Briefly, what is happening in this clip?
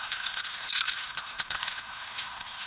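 Crackling and rustling of dry soil, potato plants and a plastic tarp as a fabric grow bag is tipped out and the plants are pulled up by their roots.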